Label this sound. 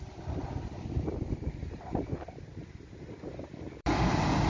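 diesel engine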